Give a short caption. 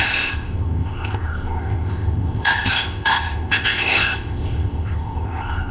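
Metal spoon scraping and clinking against a dish as sauce is spooned over a plate of boiled eggplant.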